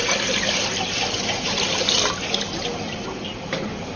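Water pouring into a metal cooking pot to fill it for boiling rice. The pour eases off about halfway through, leaving the water trickling and a few drips falling.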